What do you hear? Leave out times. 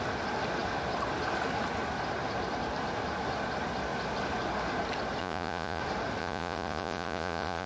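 Shallow river water rushing steadily over rocks and small rapids, an even, unbroken rushing.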